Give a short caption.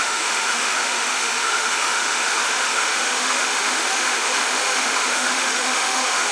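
High-powered countertop blender running steadily as it purees cooked asparagus in broth into soup, with a tamper in the jar.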